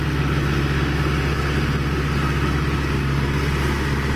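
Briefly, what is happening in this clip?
Tractor engine running steadily at a constant speed.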